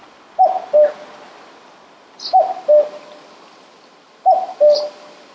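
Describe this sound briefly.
Common cuckoo calling its two-note "cuckoo".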